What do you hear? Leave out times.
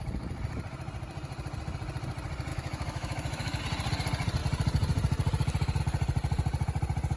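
BMW G 310 GS single-cylinder engine idling steadily in neutral.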